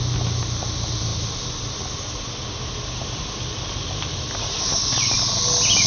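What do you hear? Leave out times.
Chorus of Brood XIX periodical cicadas.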